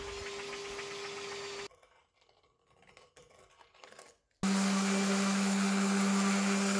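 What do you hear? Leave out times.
Cordless drill boring into a steel plate in short runs.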